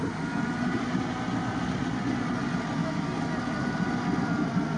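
Off-road 4x4 engine running at a steady, unchanging pitch.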